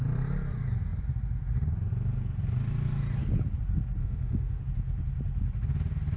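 ATV engine idling close by, with a brief rise and fall in revs about three seconds in and a few light clicks after it.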